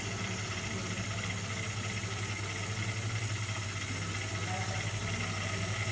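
LEGO WeDo robot's small electric motor and gears running steadily as it drives along a tabletop, a low hum with a fine rapid pulse.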